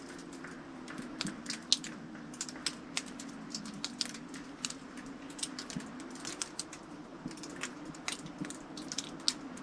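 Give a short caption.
Liquid-fuel camping stove warming up with a small yellow flame, giving off faint irregular crackles and ticks.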